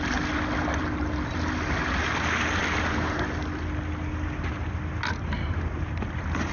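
Waves washing over a rocky, shell-covered shore, swelling about two to three seconds in, over a faint steady low hum. A sharp knock about five seconds in, with a lighter one near the end.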